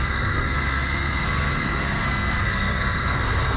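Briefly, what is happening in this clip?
Motorcycle engine running under way, its pitch rising and falling repeatedly with throttle and gear changes.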